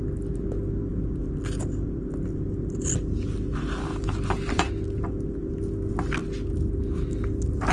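Scissors cutting through a jack mackerel's belly wall: a few soft snips and crunching clicks, spread irregularly, over a steady low hum.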